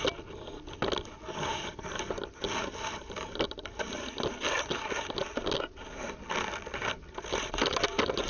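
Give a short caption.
Chimney inspection camera scraping and rattling against the inside walls of a flue as it is worked along it.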